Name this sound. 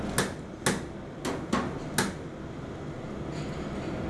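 knocking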